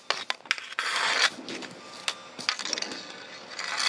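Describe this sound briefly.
Hockey stick blade scraping along asphalt and clacking against a street hockey ball. There are many short, sharp clacks.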